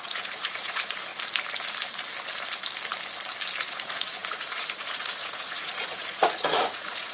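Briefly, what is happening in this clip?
Pork roasts searing fat side down in a large, very hot cast iron skillet: a steady sizzle of frying fat, full of small crackles and pops, with a few louder pops and clicks along the way.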